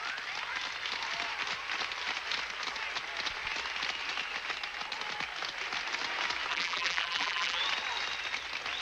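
A theatre audience applauding steadily, a dense crackle of clapping, with a few voices calling out over it.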